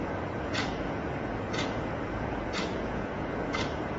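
Quartz wall clock's second hand ticking once a second, four ticks in a row, over low steady background noise.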